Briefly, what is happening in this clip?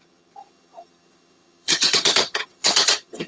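A hammer tapping small nails into the wooden frame of a wire-mesh sand sieve, fixing the mesh in place. The taps come in quick bursts of several strikes.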